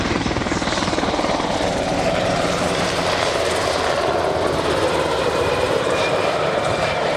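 Black Hawk-type military helicopter flying low past, its rotor and turbine noise loud and steady, easing a little near the end. A thin high whine comes in about halfway through.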